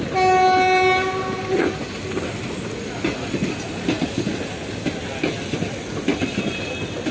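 Express train coaches passing, with wheels knocking unevenly over the rail joints. A single steady locomotive horn blast, about a second and a half long, sounds near the start and is the loudest sound.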